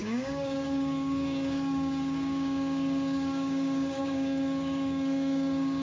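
Snowmobile engine held at steady high revs after a brief dip in the first half second, as the sled bogs into deep powder on its way to getting stuck.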